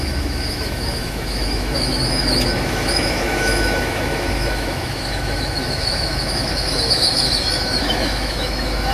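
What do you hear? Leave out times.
GWR pannier tank locomotive No. 4612, a steam engine, rolling slowly into the platform with a high-pitched squeal from its wheels and brakes that wavers and comes and goes.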